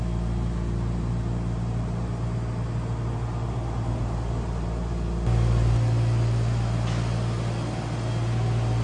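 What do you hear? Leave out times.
Monorail station ambience: a steady low hum and rumble.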